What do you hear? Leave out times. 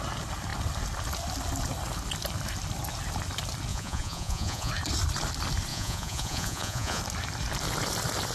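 Broth bubbling in a wok with a whole duck over a wood fire. Occasional sharp clicks are heard.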